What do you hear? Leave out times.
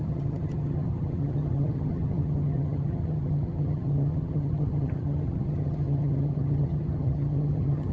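Steady low cabin roar of an Airbus A320 in flight, heard from a seat over the wing: the jet engines and the airflow past the fuselage, even and unchanging.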